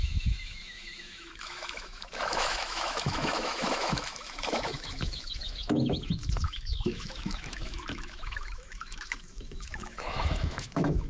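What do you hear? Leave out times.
Irregular knocks and bumps on an aluminium boat, with water splashing.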